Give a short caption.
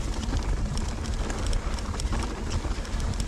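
Specialized Enduro mountain bike descending a rough dirt singletrack: tyres rolling over leaves, roots and rocks, with steady clattering and rattling from the bike as it goes over the rough ground.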